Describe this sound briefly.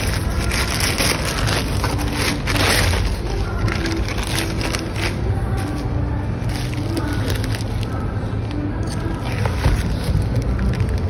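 Plastic shipping bags crinkling and rustling in irregular bursts as they are handled and opened.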